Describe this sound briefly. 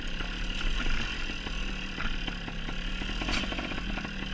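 Dirt bike engine running at low, steady throttle while riding a rough trail, with a few sharp knocks and clatter over rocks.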